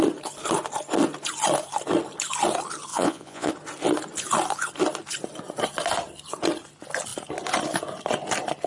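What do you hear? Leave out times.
Close-miked biting and chewing of hard ice moulded like an ear of corn: a fast, uneven run of sharp crunches and cracks.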